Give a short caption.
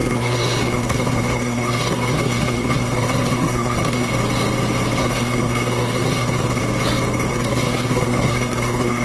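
Steady low hum with faint hiss: background room tone.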